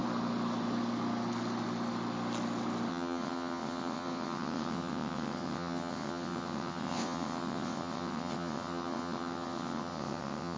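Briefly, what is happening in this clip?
Black & Decker cordless electric lawn mower's motor starting up and running with a steady hum and whine as it is pushed across grass.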